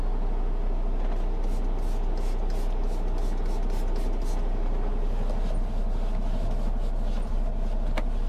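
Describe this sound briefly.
Diesel truck engine idling steadily, a constant low rumble.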